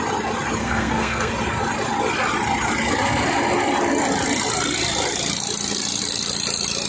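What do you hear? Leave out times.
River ferry's engine running steadily under way, heard from on board.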